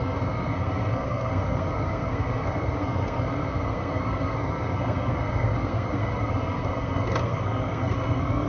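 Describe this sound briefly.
Steady low hum and hiss of background machinery or ventilation, with a few faint light clicks.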